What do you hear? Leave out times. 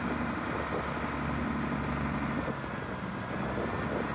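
LMV 12/D heavy forklift's diesel engine running steadily.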